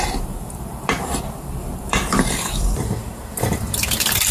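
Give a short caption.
Wooden spatula stirring thick, well-set homemade yogurt in a rice cooker's inner pot, with soft squishing and a few light knocks of the spatula against the pot.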